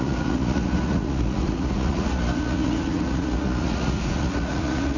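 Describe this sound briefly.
A ferry's engines droning steadily with a faint hum tone, under a loud, even rush of wind and water.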